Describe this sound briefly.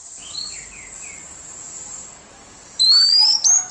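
Orange-headed thrush singing in a harsh, coarse voice.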